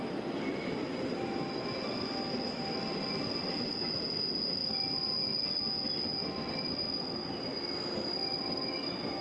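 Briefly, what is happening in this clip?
A yellow JR West 115-series electric train, two coupled sets, pulls in alongside the platform and brakes to a stop.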